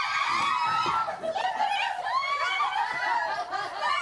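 Several women laughing and talking over one another at once, with high, overlapping voices throughout.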